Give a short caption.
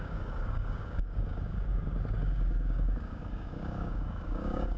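Yamaha 250 dirt bike engine revving up and down under the rider on a sandy track.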